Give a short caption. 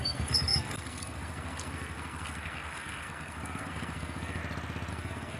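Rice being washed by hand.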